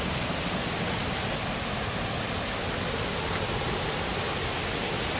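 Rushing water of a waterfall cascading over rock ledges: a loud, steady rush with no letup.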